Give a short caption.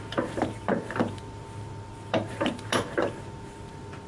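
Light metallic clicks and clinks in short clusters, from the centering dial indicator and metal tooling being handled as the indicator probe is set into the centering hole on the milling machine, over a faint steady hum.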